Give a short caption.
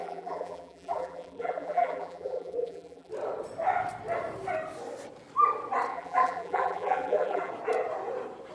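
Dogs barking in a shelter kennel, mixed with a person's voice talking.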